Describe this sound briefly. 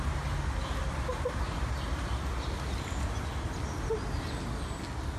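Steady low rumble of wind on the microphone.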